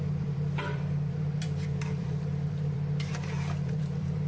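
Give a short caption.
Chickpea curry (chole) cooking in a pan and being stirred, with frequent scrapes and clinks of the spoon against the pan and a light sizzle, over a loud steady low hum.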